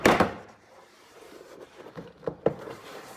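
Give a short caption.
Plastic interior door panel of a 2009 Toyota Tacoma being pulled off the door, with its retaining clips popping out in a series of sharp snaps and knocks amid plastic rubbing.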